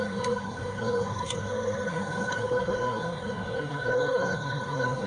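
Yamaha F250 V6 outboard's electric high-pressure fuel pump running with the key switched on, a steady even whine, pressurizing the fuel rail to flush water-contaminated fuel out through a sampling line. A few faint ticks come through over it.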